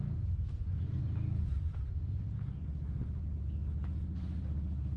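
A loud, steady low rumble, with faint taps of footsteps climbing stone stairs.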